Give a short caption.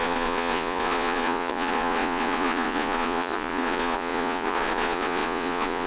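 Backhoe loader's diesel engine running steadily as the backhoe digs, with scattered knocks and clanks from the bucket and arm.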